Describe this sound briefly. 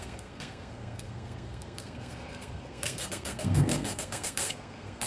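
Hand nail file rasping across artificial soft-gel nail tips in repeated bursts of quick back-and-forth strokes, shaping and shortening the nails.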